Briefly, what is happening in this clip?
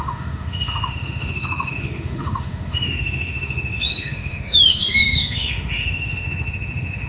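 Several birds singing.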